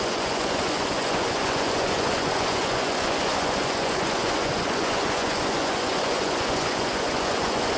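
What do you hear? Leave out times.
Steady, loud rushing noise from a flying craft carrying a phone: airflow and motor heard on the phone's own microphone, with a faint high whine held steady.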